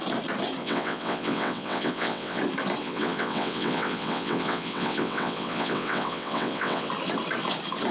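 Four Stuart model steam engines running together on steam from a Stuart 504 boiler: a steady watery hiss with many rapid, irregular clicks from the running engines.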